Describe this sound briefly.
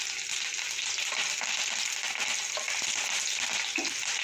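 Sliced shallots, curry leaves and green chillies sizzling and crackling in hot coconut oil in a non-stick kadai, with constant small pops: the tempering stage of a curry.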